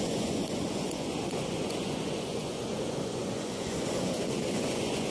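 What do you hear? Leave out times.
Steady rushing noise of wind and waves outdoors on the microphone, swelling and easing slowly.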